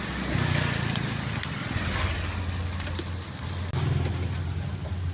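A motor engine running steadily close by, under a faint hiss, with a few light clicks.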